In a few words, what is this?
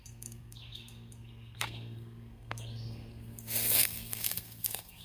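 bird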